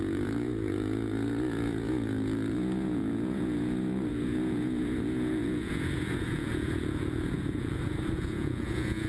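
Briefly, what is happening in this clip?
Sidecarcross outfit's motorcycle engine running hard under race throttle, heard up close from the machine itself, its pitch rising and falling continually with throttle and gear changes.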